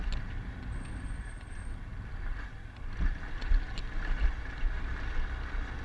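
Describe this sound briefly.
Honda MSX 125 motorcycle riding along a bumpy dirt track. Its single-cylinder engine runs steadily under heavy wind rumble on the handlebar camera's microphone, with a few sharp clicks and rattles from the bike jolting over ruts.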